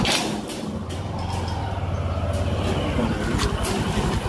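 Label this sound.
engine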